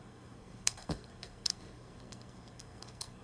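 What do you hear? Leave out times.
Keys clicking in an irregular run of separate taps, as figures are keyed in to work out the amplifier's gain.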